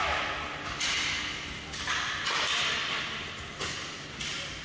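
Hockey game play echoing in an indoor rink: irregular sharp knocks of sticks and puck, some trailing into a short hiss, over the rink's steady rumble.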